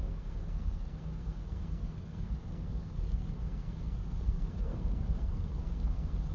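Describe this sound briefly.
Inside a car driving in the rain: a steady, deep road and engine rumble in the cabin.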